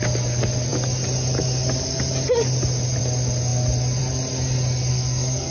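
Insects chirring steadily in a high-pitched, continuous drone, over a low, steady hum. A brief, sharp sound stands out about two and a half seconds in.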